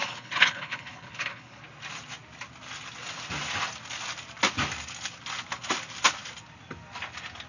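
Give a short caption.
Plastic product packets rustling and crinkling as they are handled, with irregular sharp clicks and knocks of items being picked up and set down on a counter.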